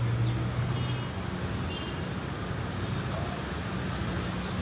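Road traffic noise: a motor vehicle engine drones low, loudest in the first second or so, over a steady hum of traffic.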